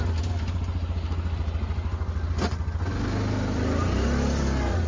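Side-by-side UTV engine running as the machine drives through snowy pasture, heard from inside its cab. The engine note shifts up and down about three to four seconds in, and there is one sharp knock near the middle.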